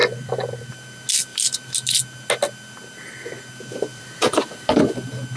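Small plastic LEGO pieces being handled and set down on a display tray: a series of light clicks and rustles, the loudest a knock about four and a half seconds in. A faint steady low hum lies underneath.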